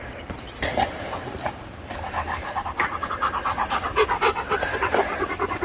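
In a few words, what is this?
dog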